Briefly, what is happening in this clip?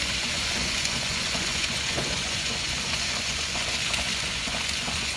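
Sliced Polish kielbasa sizzling steadily in a hot cast iron skillet as it sears.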